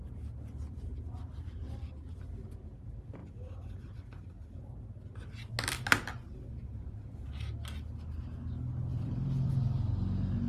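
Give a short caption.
Close handling noise of stuffing polyester fiberfill into a crocheted amigurumi piece with a wooden chopstick.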